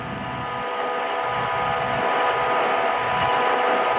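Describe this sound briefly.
Grand-scale F-unit locomotive running steadily, heard from its cab: its engine gives a steady whine over a low rumble of the wheels on the track.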